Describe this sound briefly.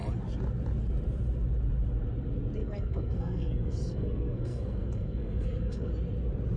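Steady low rumble of road and engine noise inside a moving car.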